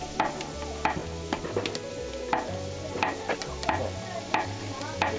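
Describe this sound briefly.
A utensil stirring and scraping in a cooking vessel.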